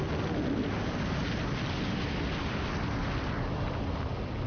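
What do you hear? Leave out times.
Suzuki SV650's V-twin engine running hard at speed, mostly buried under heavy wind rush on the camera microphone.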